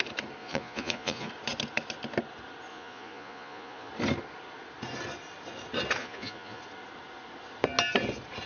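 Steel bars and square tubing being handled and set down on a wooden table: a quick run of light metallic clinks and taps, then a few heavier knocks and scrapes of metal on wood.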